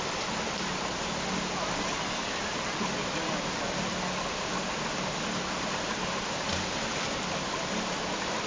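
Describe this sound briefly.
Creek water rushing and rippling over boulders and stones, a steady even wash of sound.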